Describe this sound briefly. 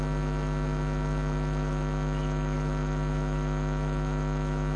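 Steady electrical mains hum with a dense stack of buzzing overtones, unchanging in pitch and level. Two faint, brief high chirps barely show through it.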